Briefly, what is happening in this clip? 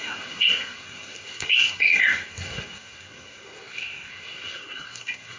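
Birds chirping.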